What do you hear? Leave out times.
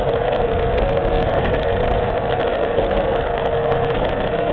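Motorcycle engine running at a steady cruise, heard from an onboard camera with wind and road noise. Its tone holds nearly steady, easing slightly lower over the stretch.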